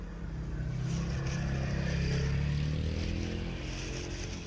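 A motor vehicle passing close by, its engine getting louder to a peak about halfway through and then fading away.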